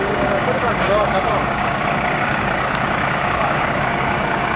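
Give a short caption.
Fire engine's diesel engine running steadily at idle, a continuous low drone, with voices talking faintly over it.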